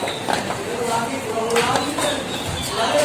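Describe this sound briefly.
Scattered light taps and clinks of a stainless steel plate as balls of paratha dough are pressed and moved around in it by hand.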